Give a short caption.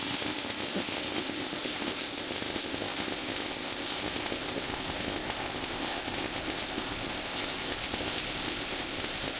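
Rain pattering and splashing on a green translucent plastic panel, a thick hiss full of sharp drop hits.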